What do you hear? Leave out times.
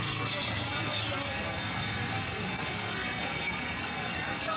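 Street traffic noise of idling and creeping motorbikes and cars, with crowd chatter.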